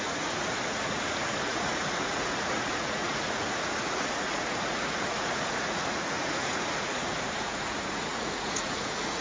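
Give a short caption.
Fast-flowing river in flood rushing steadily, an unbroken hiss of churning water.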